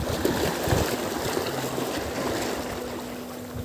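Choppy water lapping, with wind noise and an irregular low rumble, and a faint steady hum underneath.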